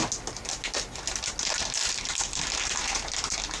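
Plastic snack wrapper crinkling and crackling as it is handled and torn open, a quick irregular run of small crackles.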